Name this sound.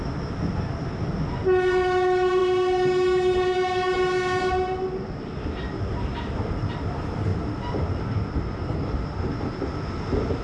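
train horn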